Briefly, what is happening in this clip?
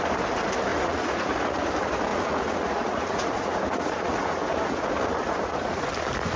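Steady rain falling on a tent and the forest around it, with no voices.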